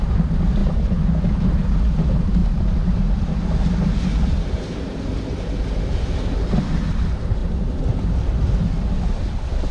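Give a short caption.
Wind buffeting a vehicle-mounted camera's microphone over steady engine and tyre noise from a vehicle driving along a rough gravel and rock track.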